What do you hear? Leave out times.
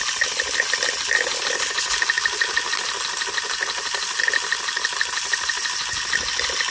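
Live-steam model Mercer traction engine running steadily under steam: a soft continuous hiss of steam with light, irregular clicks from the small brass cylinder and valve gear, the engine holding its pressure.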